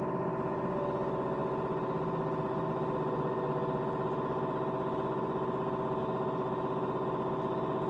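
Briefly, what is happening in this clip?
Electric drive of a Bogdan trolleybus whining while the bus runs: several steady high tones, one of them slowly rising and falling in pitch, over running noise.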